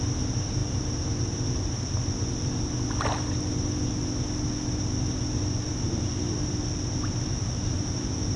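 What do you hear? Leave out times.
Steady high-pitched chorus of insects such as crickets, with a faint low hum underneath.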